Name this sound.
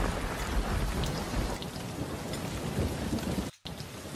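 thunderstorm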